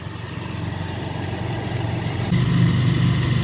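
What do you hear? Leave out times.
Engine of a small open-sided passenger vehicle, heard from inside the cabin, running steadily and getting louder.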